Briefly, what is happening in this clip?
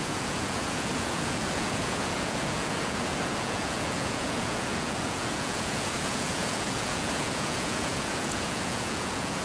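Wind blowing across the microphone.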